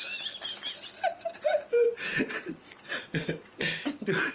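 A woman and a man laughing in short, repeated bursts.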